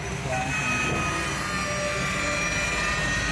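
A steady mechanical drone with a few high whining tones held over it, from running machinery.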